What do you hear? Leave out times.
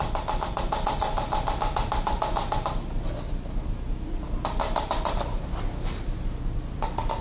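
Rapid, evenly spaced clicking and creaking from thin plastic cups rubbing together as liquid resin is poured from one cup into the other.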